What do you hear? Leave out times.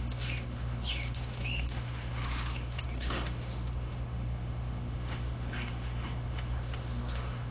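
Budgerigars chattering: a busy stream of short chirps, squeaks and quick warbled notes, with a couple of sharper calls, over a steady low hum.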